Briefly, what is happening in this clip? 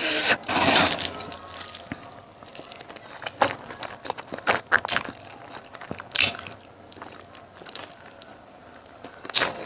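Close-miked mouth sounds of eating rice and curry by hand: irregular wet chewing, smacking and crunching clicks.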